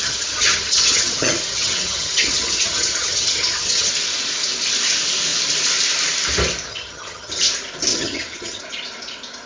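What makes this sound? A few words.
water tap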